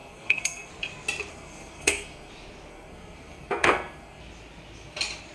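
A metal spoon clinking against an aluminium pressure cooker, several short sharp taps with a brief metallic ring, while turmeric powder is added to mung beans in water.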